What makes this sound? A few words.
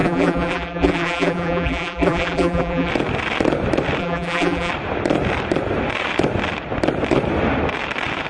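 fireworks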